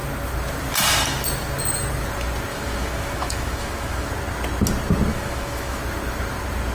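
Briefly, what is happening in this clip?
Snap ring pliers and a pick clicking against a snap ring and the aluminium transmission case while the snap ring is worked off a detent pin bore. About a dozen sharp metal clicks, some in quick clusters, sound over a low steady hum.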